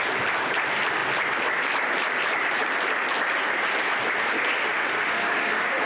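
Audience applauding: steady, dense hand-clapping from a roomful of people.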